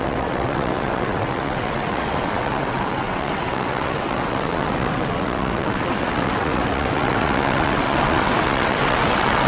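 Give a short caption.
British Airways Airbus A380, with four Rolls-Royce Trent 900 engines, on final approach: a steady, broad jet roar.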